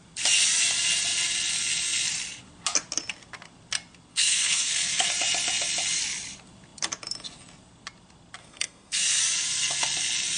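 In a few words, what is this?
electric screwdriver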